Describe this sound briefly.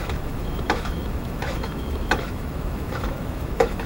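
A metal spoon clinking against the side of a metal cup while stirring soup.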